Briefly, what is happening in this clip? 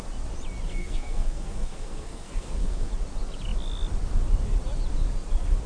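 Wind buffeting the microphone with a low, gusting rumble.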